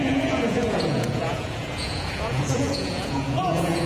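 Spectators in a crowded basketball gym talking and shouting, with a basketball bouncing on the court.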